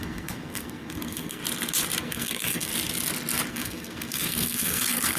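Thin plastic shrink wrap crinkling and tearing as it is peeled off a Blu-ray case by hand, busier and louder near the end.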